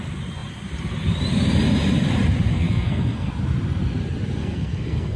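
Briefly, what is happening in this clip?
easyJet Airbus A320-family airliner's twin jet engines spooling up to takeoff thrust.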